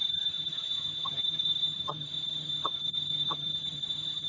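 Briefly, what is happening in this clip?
A steady high-pitched drone with a fainter tone an octave above, the loudest sound throughout.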